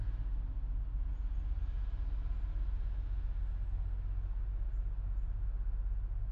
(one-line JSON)
{"title": "all the mornings of the ... - aug 22 2013 thursday 07:26", "date": "2013-08-22 07:26:00", "latitude": "46.56", "longitude": "15.65", "altitude": "285", "timezone": "Europe/Ljubljana"}